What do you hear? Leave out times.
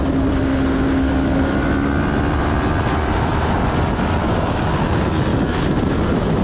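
Kawasaki Ninja 400's parallel-twin engine running hard at racing revs, its pitch rising and falling with throttle and gear changes through the corners, under heavy wind noise on the onboard microphone.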